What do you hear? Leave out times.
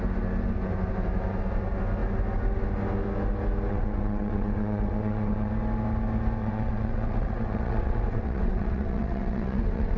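Race car engine heard from inside the cabin under hard acceleration. Its pitch climbs in steps, holds high for a long stretch.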